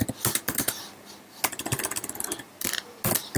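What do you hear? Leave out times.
Typing on a computer keyboard.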